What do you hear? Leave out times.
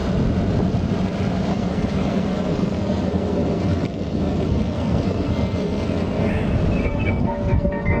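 Toronto PCC streetcar running along its track.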